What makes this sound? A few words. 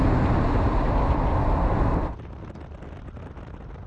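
van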